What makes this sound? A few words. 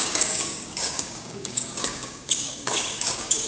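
badminton rally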